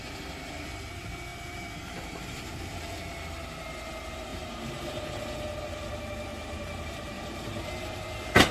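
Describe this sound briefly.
A recovery truck's engine running, with a steady whine that sags slowly in pitch.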